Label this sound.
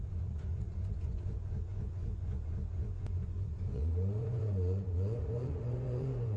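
car engine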